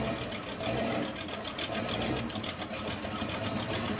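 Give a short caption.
1968 Dodge Dart GTS's V8 engine running as the car is driven at low speed, with occasional revs.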